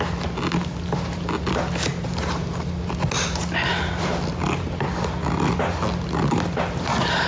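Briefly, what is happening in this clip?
Scissors cutting open a cardboard shipping box: scattered sharp snips and clicks.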